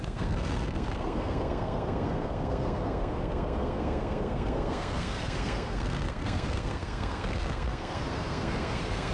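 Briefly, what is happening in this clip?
Freefall airflow buffeting the camera's microphone during a tandem skydive.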